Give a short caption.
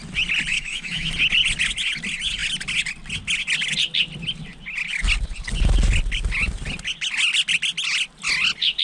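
A flock of finchbills chattering and calling with busy, overlapping chirps while feeding.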